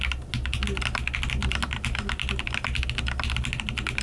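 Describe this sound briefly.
Fast, continuous typing on a custom mechanical keyboard with an aluminium plate, heavily lubed JWK Lavender linear switches and GMK Cafe keycaps: a dense run of keystrokes.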